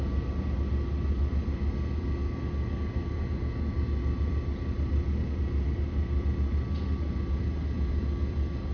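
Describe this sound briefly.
Steady low rumble and hum of a subway station.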